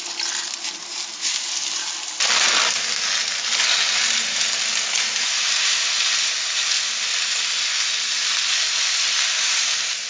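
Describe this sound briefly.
Cabbage and bean sprouts sizzling in oil in a frying pan while being stirred with wooden chopsticks.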